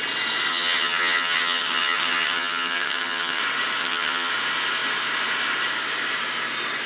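Sound decoder in an N-scale VIA F40PH-2D model locomotive playing a steady diesel locomotive engine running sound through its tiny onboard speaker, with no deep bass.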